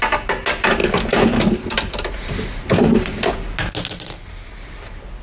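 Rapid metallic clicking of a socket wrench working the spark plug loose on a Briggs & Stratton lawn mower engine. About three to four seconds in comes a metallic clatter with a short ring as the wrench is put down on the concrete floor.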